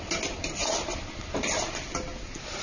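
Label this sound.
spatula and wok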